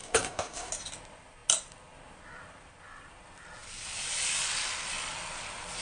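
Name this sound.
frying egg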